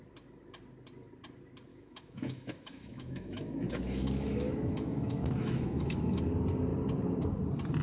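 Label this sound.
car engine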